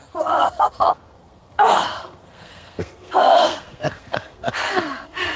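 A woman gasping and panting with effort in short bursts about every second and a half as she swings the starting handle of a Fordson tractor; the engine does not fire.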